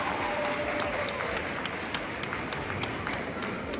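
An audience applauding, with individual claps standing out sharply against the general clapping and crowd voices mixed in.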